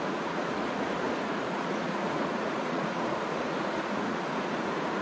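Steady rush of a shallow, rocky river running over riffles and around boulders.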